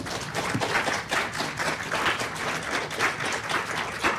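Audience applauding, starting suddenly and staying steady.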